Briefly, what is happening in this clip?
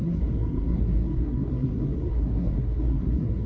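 Airbus A320neo cabin noise in the climb: a steady low rumble of engines and airflow, with a faint constant high tone above it.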